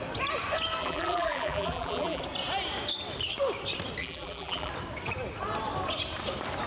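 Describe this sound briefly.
Badminton played across several courts in a large, echoing sports hall: many sharp racket strikes on shuttlecocks, mixed with players' and spectators' voices and calls.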